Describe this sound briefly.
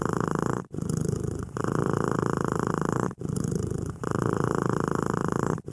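Burmese cat purring steadily.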